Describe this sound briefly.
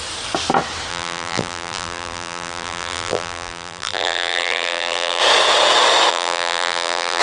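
Porter-Cable router running and cutting wood while following a template to rout the recess for a router plate in a table top.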